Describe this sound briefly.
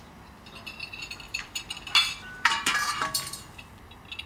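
Dishes and glassware clinking and tapping as a breakfast table is set: scattered clinks.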